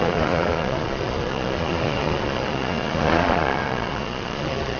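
Victorian steam beam engine at Ryhope pumping station working under steam: a steady mechanical running noise from its moving rods and valve gear, with a louder swell about three seconds in.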